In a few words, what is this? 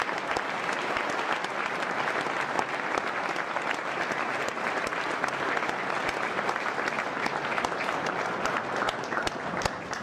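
applause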